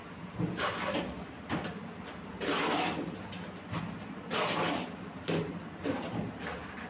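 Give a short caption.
Hand trowel scraping and scooping wet cement mortar in a mortar pan: several short scrapes.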